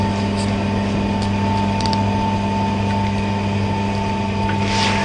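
Steady electrical hum, with a few faint light scrapes as a small stick works melted chocolate onto the surface of a chocolate egg.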